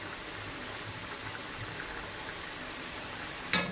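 Steady low hiss of kefta cooking in a steel pot and rice boiling on a gas stove. Near the end, two sharp clinks close together from a metal spoon knocked against the pot.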